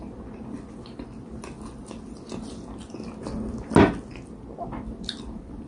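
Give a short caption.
Close-up chewing and mouth sounds of a man eating pork leg curry by hand, with faint soft clicks throughout.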